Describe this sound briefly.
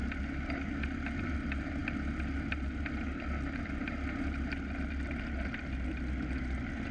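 ATV engine running steadily while the machine rides along a dirt trail, heard close up from a camera mounted on the ATV itself: a constant low engine drone with no marked revving or pauses.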